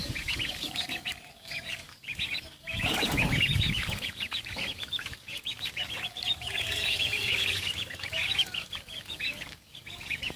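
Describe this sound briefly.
A crowd of ducklings peeping constantly in high, rapid chirps as they swim in a tub of water.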